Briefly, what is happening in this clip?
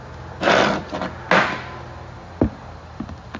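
Handling noises in a workshop over a faint low hum.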